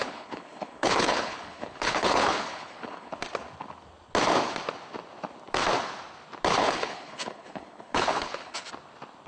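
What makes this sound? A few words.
firework cake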